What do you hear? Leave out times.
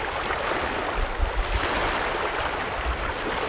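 Small waves lapping on a shore.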